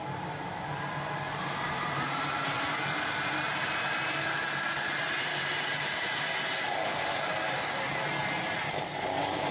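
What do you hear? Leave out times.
Hair dryer fan motor being cranked up on a variac to blow it.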